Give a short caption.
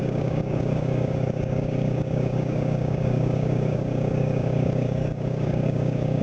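Kawasaki Ninja 650R's parallel-twin engine running at a steady cruise, its pitch shifting only slightly.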